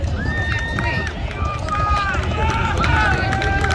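Drift car tyres squealing: a wavering high screech that holds, then jumps and slides in pitch, over a steady low engine and crowd rumble.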